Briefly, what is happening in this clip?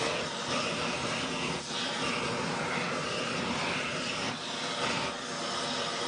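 Propane torches burning with a steady rushing flame noise as they heat a copper firebox and fire tubes for silver soldering.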